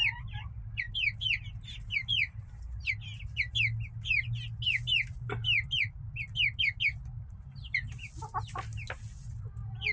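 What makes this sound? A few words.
chicken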